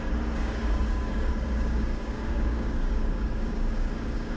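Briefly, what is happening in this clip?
A car driving, heard from inside the cabin: steady low engine and road rumble.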